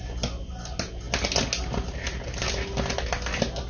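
Plastic pouches of shredded cheese crinkling as they are handled, an irregular run of crackles that grows busier after about a second.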